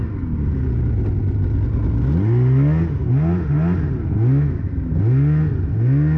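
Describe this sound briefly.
Polaris snowmobile engine revving up and down over and over as the sled is ridden through deep powder.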